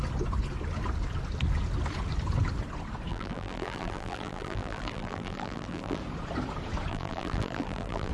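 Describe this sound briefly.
Water trickling and lapping along the hull of a small sailing dinghy moving under sail in light wind.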